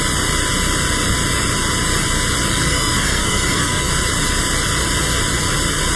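Steady electrical mains hum with a light hiss on the audio line, unbroken and unchanging.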